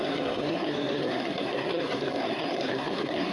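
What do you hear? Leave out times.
Water coming to the boil in a stainless steel pot of eggs: a steady bubbling and rattling as the eggs jostle against the pot, growing slowly louder toward a rolling boil.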